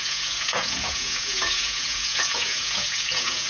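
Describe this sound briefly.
Chicken gizzards and onion frying in a stainless steel pot with a steady sizzle.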